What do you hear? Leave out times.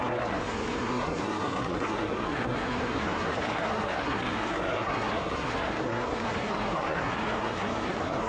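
Steady rush and buffeting of wind on the action cameras' built-in microphones as an electric enduro bike is ridden at speed on a paved road.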